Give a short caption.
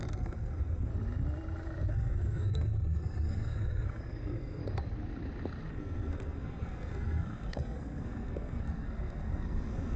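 Steady low rumble of city traffic heard from a moving bicycle on a wet street.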